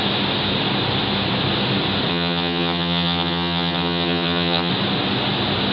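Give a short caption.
Steady hum and hiss of rooftop air-conditioning units running, an even drone with no breaks.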